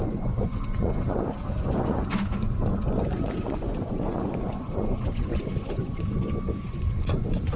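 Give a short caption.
Heavy wind buffeting the microphone, a dense rumbling noise that surges and falls unevenly. A faint thin whine wavers underneath.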